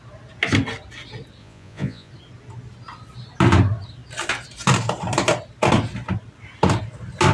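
Spoon scraping and tapping margarine off into a plastic blender jug, then from about three and a half seconds in a denser run of sharp knocks and clatters as kitchen containers and utensils are handled and set down.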